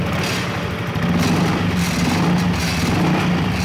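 Yamaha NMAX scooter's single-cylinder four-stroke engine idling steadily, a little louder from about a second in. The engine runs smoothly with a new piston in a rebored cylinder, and the ticking ('etak-etak') heard before the repair is gone.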